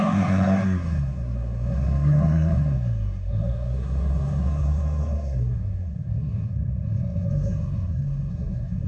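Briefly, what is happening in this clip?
Side-by-side UTV engine running steadily.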